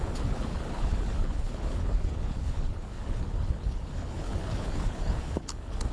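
Strong wind buffeting the camera microphone: a loud, steady low rumble, with a brief click near the end.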